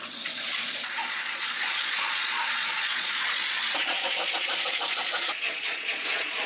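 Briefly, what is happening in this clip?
Water running and splashing into a stainless steel kitchen sink in several spells, poured over a polyethylene cutting board to rinse it with hot water.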